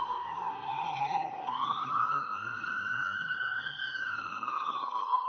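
Ambulance siren sounding a slow wail. The pitch falls until nearly two seconds in, jumps up and climbs for about two seconds, then falls again.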